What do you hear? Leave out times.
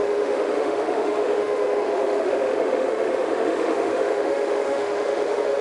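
Lionel Santa Fe El Capitan O-gauge train set running steadily around a loop of tubular three-rail track: a continuous rumble of the locomotive's motor and the wheels on the rails.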